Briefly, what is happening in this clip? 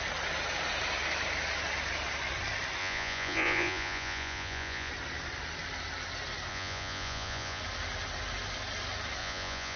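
Snails in their shells being stirred in an iron frying pan with a spatula.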